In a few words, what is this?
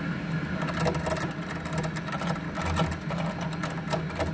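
gas boiler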